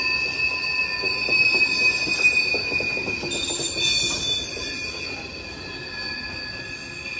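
Freight cars (tank cars and covered hoppers) rolling past, their wheels rumbling and clattering on the rail, with steady high-pitched squeal tones over the top. The rumble fades over the last few seconds as the end of the train passes.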